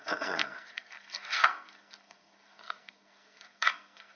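Small metal parts clicking and scraping as a screw is handled and set in place by hand, with the sharpest click about one and a half seconds in and another near the end.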